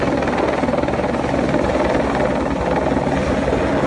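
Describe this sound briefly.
Helicopter flying overhead with a slung load hanging from a long line, its rotor and engine running steadily.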